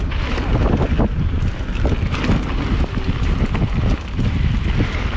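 Wind buffeting the microphone on a mountain-bike ride, over a continuous crackle of many sharp clicks from tyres running over loose gravel and rock.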